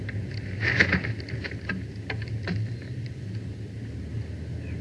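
Dry nest sticks crackling and snapping as a bald eagle works them in its nest. A dense burst of cracks comes about a second in, followed by scattered single clicks over the next two seconds, then it goes quiet.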